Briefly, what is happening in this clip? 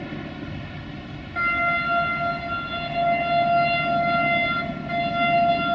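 Horn of an approaching 060-DA (LDE2100) diesel-electric freight locomotive sounding two blasts on one steady note.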